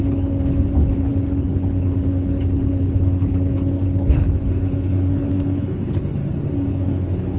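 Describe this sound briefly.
Caterpillar 320C excavator's diesel engine running steadily under working load, with a pitched hum that drops out and comes back several times as the machine digs, swings and dumps.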